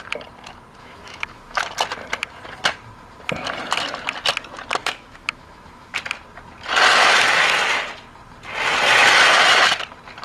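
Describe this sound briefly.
Plastic toy train wagons clicking and clattering as they are pushed and coupled by hand.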